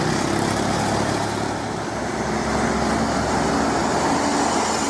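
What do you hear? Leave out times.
Heavy diesel trucks pulling long trailers run past at close range, a steady low engine note over tyre and road noise.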